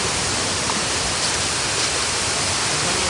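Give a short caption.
A steady, even hiss of falling water.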